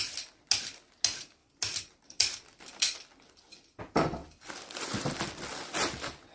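Hand vegetable peeler scraping the skin off a carrot in short, quick strokes, about two a second, with a softer run of continuous scraping in the middle.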